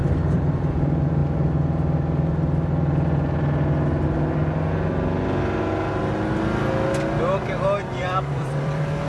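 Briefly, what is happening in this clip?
Rally car engine heard from inside the cabin while driving, running steadily for stretches, its pitch rising and falling with throttle and gear changes.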